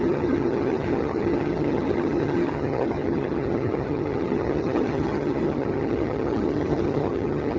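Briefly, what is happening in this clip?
Steady road and engine noise of a moving vehicle, an even low rumble with no change in pace.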